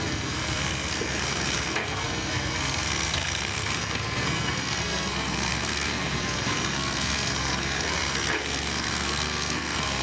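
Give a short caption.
Antique Oliver tractor's engine running steadily under heavy load as it drags a weight-transfer sled down a pulling track.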